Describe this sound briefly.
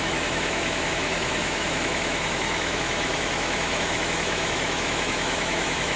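Band sawmill running and sawing a teak log: a steady motor hum under a bright hiss from the blade.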